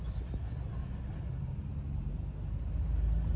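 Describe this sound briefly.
Low rumble of street traffic.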